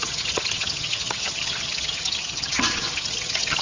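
Pieces of parboiled wild boar meat frying in hot pork lard in a wide metal pan, being browned to crisp golden bits: a steady sizzle full of small crackling pops, with a few louder clicks as a metal spoon turns the pieces.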